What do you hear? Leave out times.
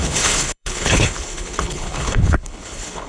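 Gloved hands rummaging through trash in a dumpster: plastic bags rustling and crinkling, with objects knocking and clattering now and then.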